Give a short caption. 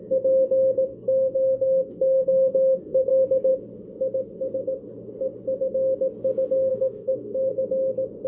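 Morse code from W1AW's code-practice transmission on 160 meters, played through a Chinese Malahit-clone portable SDR receiver: a single steady beat tone keyed on and off in dots and dashes at about 18 words per minute, over the band's background noise.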